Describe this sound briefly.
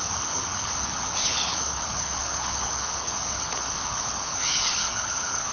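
Steady chorus of crickets.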